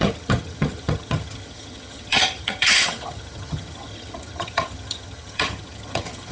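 Rubber stamp tapped repeatedly onto a StazOn ink pad, about three taps a second. Then comes a louder plastic clatter as the clear hinged lid of a Stamparatus stamp positioner is brought down, followed by a few light taps as it is pressed.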